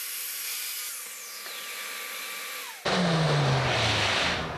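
Festool TS55 FEQ track saw running with its blade spinning, then winding down in a falling whine over about two seconds after the cut. About three seconds in this gives way abruptly to louder scraping and rubbing as a plywood panel is slid across the worktable.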